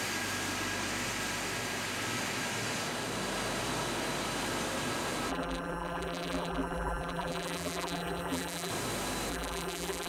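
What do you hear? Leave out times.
Running extrusion line with take-up winders and blowers: a loud, steady machine noise with a thin, high whine held over it.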